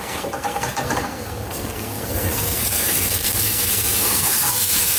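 Cold water poured into a pan of cornmeal roasted in hot butter, sizzling and hissing, while a wooden spoon stirs. The sizzle starts about two seconds in and grows steadily louder.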